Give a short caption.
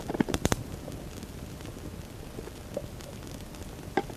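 Scattered small clicks and taps.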